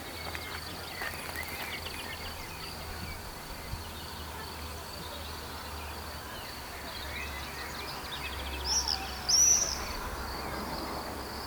Prince, France - volée d'hirondelles
volée d'hirondelles captée avec un olympus LS-5 et des micros binauraux SP-TFB-2